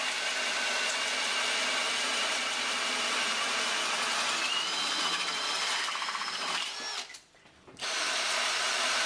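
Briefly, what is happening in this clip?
Milwaukee M18 Fuel cordless drill running hard under load as a 3-inch bit bores into wood.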